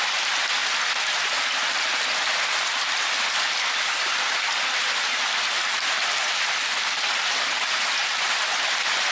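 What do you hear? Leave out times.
Steady rushing hiss from a vehicle driving slowly along a grassy dirt lane, with no clear engine note.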